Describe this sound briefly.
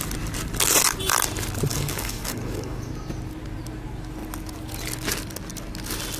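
Plastic courier mailer crinkling and its packing tape tearing as it is pulled open by hand.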